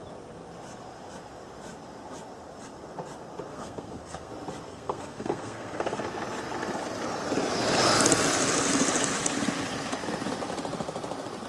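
Gauge 1 live steam model train running on the garden track: light regular ticks about two a second over a low rumble of wheels on rail, growing louder with a hiss about seven and a half seconds in, then easing off toward the end.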